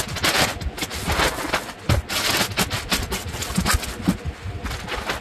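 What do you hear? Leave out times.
Crumpled kraft packing paper and cardboard rustling and crinkling as a shipping box is unpacked by hand, with light knocks of small cardboard pasta boxes being set down.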